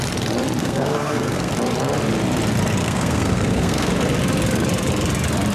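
Small gasoline engines of several miniature parade cars running together as they circle past.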